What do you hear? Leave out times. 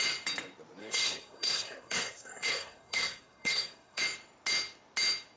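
Hand hammer striking a red-hot steel claymore blade on an anvil, drawing it out for length.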